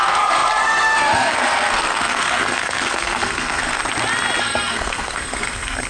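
Crowd applauding with a few cheers, the clapping gradually fading away.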